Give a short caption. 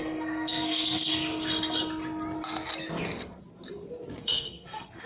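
A steel spoon scraping and clinking against a steel tin and a steel kadhai while scooping out and spreading desi ghee.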